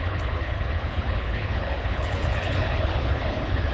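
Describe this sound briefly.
Airbus A330 twin jet engines spooling up for takeoff.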